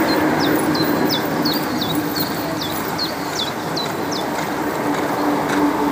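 A small songbird singing a quick run of about a dozen high notes, each sliding downward, at roughly three a second; the run stops about four seconds in. A faint steady hum lies underneath.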